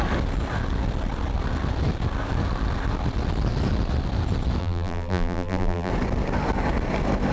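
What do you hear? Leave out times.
Wind rushing over the microphone on a moving motorcycle, with the engine running steadily underneath.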